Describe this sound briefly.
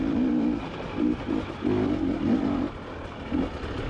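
A 2021 KTM 300 XC TPI's two-stroke single-cylinder engine running as the dirt bike is ridden, its pitch rising and falling again and again as the throttle is opened and closed.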